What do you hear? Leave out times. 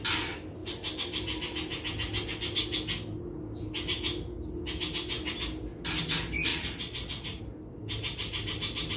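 Caged pentet monyet, a shrike kept as a songbird, singing in long runs of rapid chatter broken by short pauses.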